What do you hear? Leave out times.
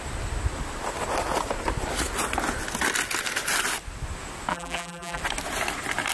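Dry leaves crinkling and crackling as they are handled.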